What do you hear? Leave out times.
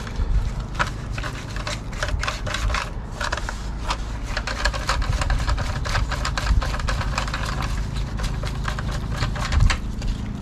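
Irregular plastic clicks and rattles from a plastic display mounting bracket being handled and taken apart by hand, over a low rumble.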